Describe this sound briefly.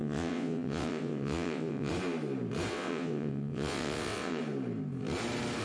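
Modified grasstrack motorcycle with a Gordon's racing exhaust, stationary and blipped over and over.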